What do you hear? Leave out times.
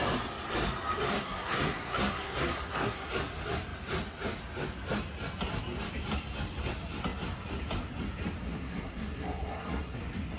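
Southern Railway Schools class three-cylinder 4-4-0 steam locomotive No. 30925 Cheltenham pulling away with its train.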